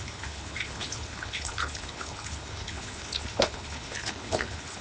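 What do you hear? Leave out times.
Breaded corn dogs deep-frying in hot oil: a steady sizzle full of small irregular crackles and pops, with a few sharper clicks.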